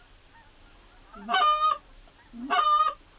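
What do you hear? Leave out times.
Goose honks.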